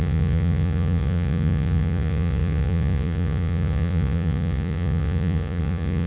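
A 6-horsepower outboard motor running steadily at trolling speed with a low, even drone.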